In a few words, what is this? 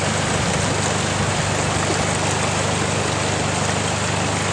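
truck engine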